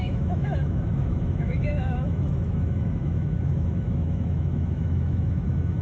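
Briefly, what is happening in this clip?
Airliner cabin noise at a window seat beside the jet engine: a loud, steady low-pitched noise from the engines during the climb after takeoff.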